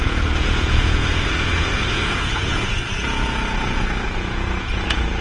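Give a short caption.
Go-kart running flat out from the driver's seat, its pitch rising and falling over and over as it speeds up on the straights and slows for the corners, with wind rumbling on the microphone.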